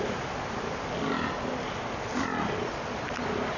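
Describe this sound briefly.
Fallow deer buck groaning in the rut.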